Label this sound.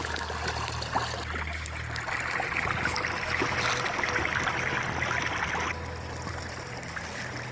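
stream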